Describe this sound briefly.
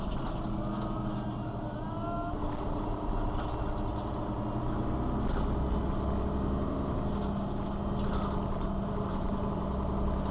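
Mercedes-Benz Citaro city bus's rear-mounted diesel engine idling steadily while the bus stands still, with a scattering of short clicks and knocks.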